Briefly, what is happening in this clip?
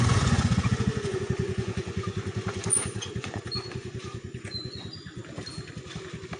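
A low, muffled rumble.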